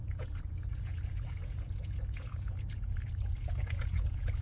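Water trickling over a steady low rumble, with scattered small clicks.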